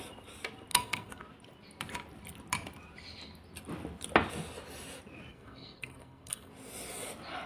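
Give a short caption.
Crisp, hollow puri shells being cracked open by hand, and a metal spoon clinking in a glass bowl of pani, giving a string of sharp crackles and clicks.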